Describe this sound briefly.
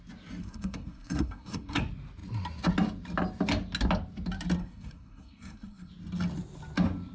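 Irregular metallic clicks and clinks of a hold-down spring tool pressing and twisting a drum brake shoe's hold-down spring and cup onto its pin on the backing plate.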